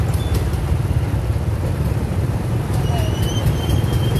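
Single-cylinder diesel engine of a công nông farm truck chugging at low speed in close traffic, mixed with scooter engines. A thin high squeal comes in about three seconds in and holds to the end.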